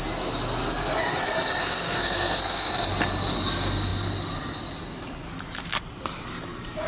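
A steady high-pitched whine swells and fades out about five and a half seconds in. Then come a few sharp clicks and knocks of a metal socket ratchet being handled.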